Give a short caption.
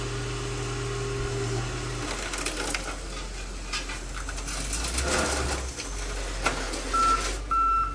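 Car crusher's hydraulic power unit running with a steady hum, with occasional cracks and creaks of the car body under the press.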